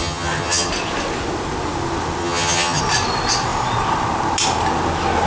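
Light metallic clinks of climbing hardware, carabiners and quickdraws knocking together, as a few scattered taps with one sharper click about three-quarters of the way through.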